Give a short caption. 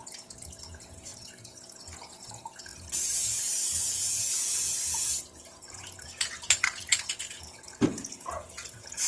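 Aerosol spray paint can hissing in bursts.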